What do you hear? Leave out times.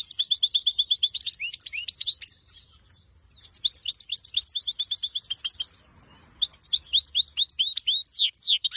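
Goldfinch × canary hybrid (a goldfinch mule) singing.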